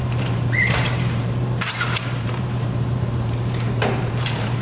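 Thick 5-mil vinyl wrap film rustling and scraping as it is smoothed onto a car hood by hand and with a squeegee: a few short scrapes and a brief squeak about a second in, over a steady low hum.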